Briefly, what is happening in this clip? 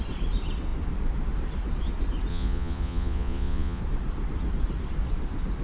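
Steady white noise, heaviest in the low end.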